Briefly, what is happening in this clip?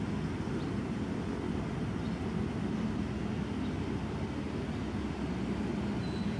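Steady low rumble of road traffic, with a few brief high chirps.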